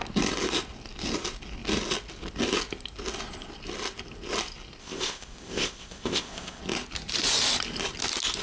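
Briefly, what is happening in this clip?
Close-miked chewing of a bitten Nestlé Lion bar (wafer, caramel and cereal under a chocolate coating), with irregular crunches.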